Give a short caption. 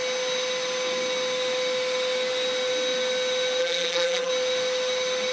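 Prestige Typhoon 05 1200-watt wet & dry canister vacuum cleaner running steadily: an even motor whine over the rush of air.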